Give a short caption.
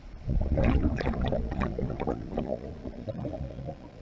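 Scuba diver breathing out through a regulator underwater, heard through a GoPro housing: two long bursts of bubbling.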